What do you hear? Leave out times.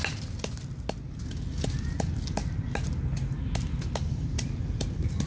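Wooden pestle pounding red chilies in a wooden mortar.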